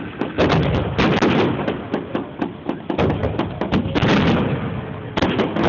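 Fireworks display: aerial shells launching and bursting, a rapid run of loud sharp bangs with clusters of several bangs close together.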